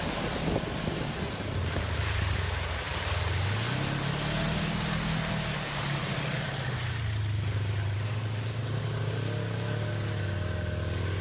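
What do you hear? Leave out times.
ATV engine running, its pitch rising and falling as the throttle is opened and eased off.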